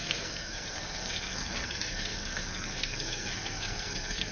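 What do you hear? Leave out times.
Kitchen tap water running over a 3D print and hands into a stainless steel sink, with light splashing, rinsing the sticky uncured resin off.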